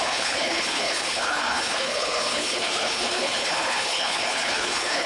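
Bottling line machinery running steadily, with short ringing tones from glass beer bottles knocking together on the conveyor.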